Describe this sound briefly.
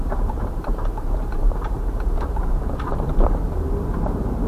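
A car driving, heard from inside the cabin: steady engine and tyre rumble.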